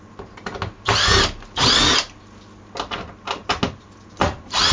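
Cordless drill-driver running in several short bursts, backing screws out of a metal rail mounted on a wooden wall, with small clicks and knocks between the runs.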